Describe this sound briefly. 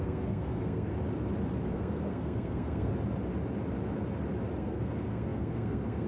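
BMC Belde 220-CB bus with a Cummins C220-20 straight-six diesel running steadily under way. The engine note drifts slowly in pitch, with no gear change or sharp event.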